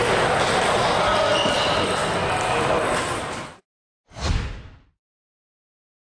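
Table tennis hall ambience: many voices talking and celluloid-type balls clicking off tables and paddles, with hall echo. It cuts off about four seconds in, and half a second later a short whoosh with a deep boom sounds.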